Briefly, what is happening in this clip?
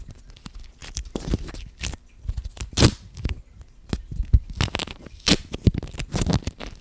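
Adhesive tape being peeled off its roll and handled close to a microphone: irregular crackling rips, with a few loud, sharp snaps.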